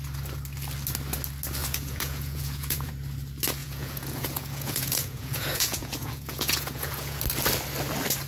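Footsteps crunching through dry branches and leaves: irregular crackles and sharp twig cracks over a steady low hum.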